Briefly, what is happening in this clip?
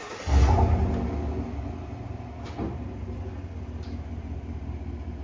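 GM 1500 pickup truck engine starting.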